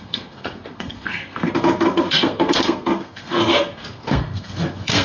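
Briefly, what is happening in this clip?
Handling noise from working a stuck rubber coolant hose off the radiator.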